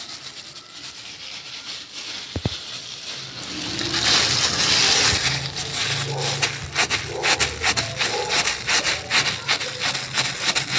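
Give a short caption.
Thin plastic food-prep glove crinkling and rustling as a hand presses and flattens soft coiled paratha dough on a floured counter.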